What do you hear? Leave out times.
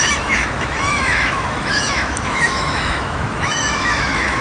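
A flock of birds calling at once: many short calls overlap steadily over a constant low background rumble.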